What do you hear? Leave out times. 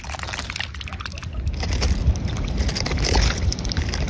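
Call ducks feeding in shallow water: wet dabbling and splashing with sharp bill clicks and crunches as they bite and tear cabbage leaves.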